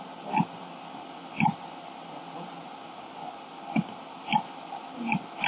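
Computer mouse clicking, about six single sharp clicks at uneven intervals over near-silent room tone.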